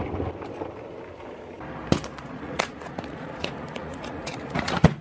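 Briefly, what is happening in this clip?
Stainless electric kettle heating water with a steady rushing noise.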